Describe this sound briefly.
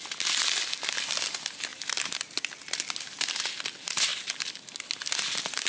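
Small clear plastic bags of diamond-painting drills crinkling as fingers handle and turn them, in irregular bursts with short pauses.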